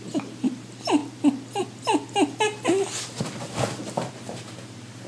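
Dog whining in a quick run of short whines, each falling in pitch, followed by a second or so of scuffling as the dog moves about.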